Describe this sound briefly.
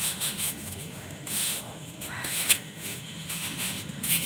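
Steel mason's trowel scraping and spreading a bed of mortar over the top of a brick course, in a series of short gritty strokes.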